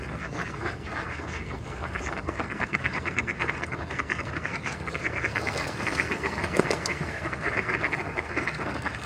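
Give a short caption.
A flock of mallards quacking and chattering, many calls overlapping.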